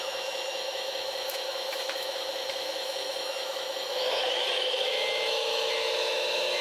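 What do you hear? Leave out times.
Wedico scale-model Cat 966G wheel loader's electric motors and hydraulic pump whining, the pitch rising and falling as it drives and works the bucket. A repeated reversing beep sounds in several runs.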